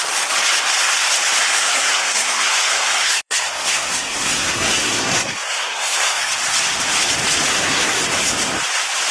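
Dubbed-in eruption sound: a continuous loud crackling hiss of spattering lava and fire. It cuts out for an instant about three seconds in, then carries on with a deeper rumbling roar underneath that swells and fades twice.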